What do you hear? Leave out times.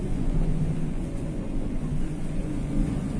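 Intercity bus engine running under way, heard from inside the driver's cab.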